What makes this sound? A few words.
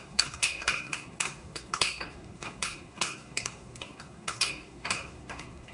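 utensil on glass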